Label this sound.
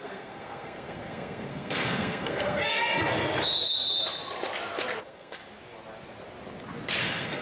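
volleyball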